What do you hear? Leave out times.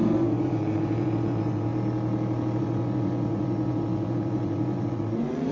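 A drag car's engine at full throttle, its pitch climbing in several quick rises as it shifts up through the gears.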